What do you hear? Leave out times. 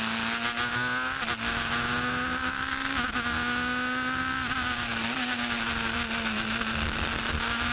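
Racing car engine heard from the open cockpit at full throttle, climbing in pitch through each gear and dropping back at every upshift.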